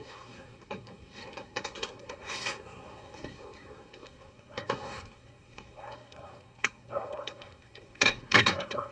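A metal ladle stirs and knocks in an aluminium soup pot, among scattered clatter. A dog barks and whines on and off, loudest from about seven and a half seconds in.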